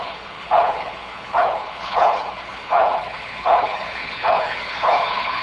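Onboard sound decoder of a Broadway Limited HO-scale Texas & Pacific steam locomotive, its speaker playing steady, evenly spaced exhaust chuffs at a little over one a second, as the model works slowly along with its train.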